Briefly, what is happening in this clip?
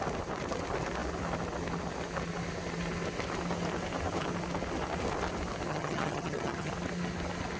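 Yamaha 50 hp four-stroke outboard motor running steadily at speed, a constant hum, with water rushing past the hull.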